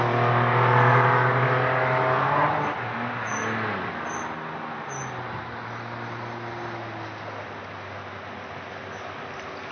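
A motor vehicle's engine going by, loudest in the first few seconds, then dropping in pitch and fading away. A bird repeats short, high, falling chirps over it.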